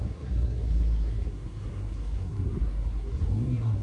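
Car engine running at low revs, a steady deep rumble that swells about half a second in, consistent with the red Dodge Challenger muscle car sitting in the lot.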